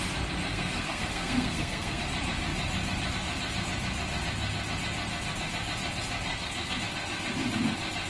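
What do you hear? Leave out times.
Tyre changer machine running with a steady motor hum and low drone.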